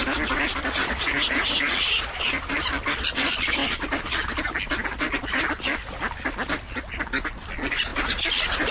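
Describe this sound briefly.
A flock of ducks quacking, many calls overlapping without a break.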